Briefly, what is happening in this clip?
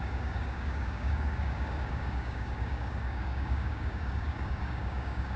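Mobile crane's diesel engine running at a steady low drone as the crane lowers a suspended rooftop AC unit onto a trailer.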